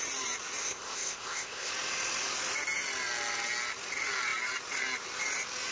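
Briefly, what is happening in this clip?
Angle grinder with an orange abrasive disc grinding an aluminium bracket at its joint, its pitch dipping and recovering as the disc bites.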